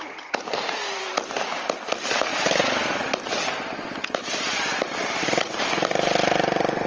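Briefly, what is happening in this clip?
Ground firework fountain crackling, with many sharp pops throughout.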